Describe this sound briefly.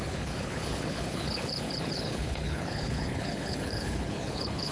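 Rural outdoor ambience.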